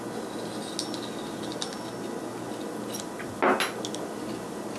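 Small metal clicks and clinks as a bookbinding plough's round blade and the screw and washers through its centre are handled, with one louder clack about three and a half seconds in.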